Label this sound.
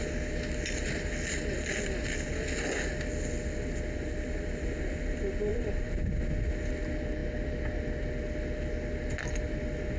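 fire apparatus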